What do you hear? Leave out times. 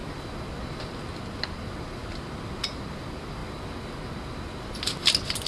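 Pepper grinder cracking peppercorns.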